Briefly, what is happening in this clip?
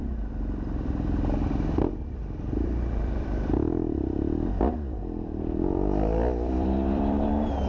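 BMW R1200GS Adventure's flat-twin boxer engine running through an SC Project GP aftermarket exhaust while riding in traffic. The revs rise and fall with the throttle.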